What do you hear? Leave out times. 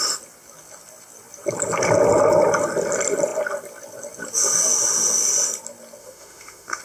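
Scuba diver breathing through a regulator underwater.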